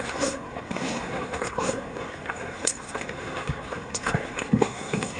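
Close-up eating noises: chewing of fried chicken and rice, with chopsticks clicking and knocking against the bowl in small irregular ticks. One sharp click just under three seconds in is the loudest.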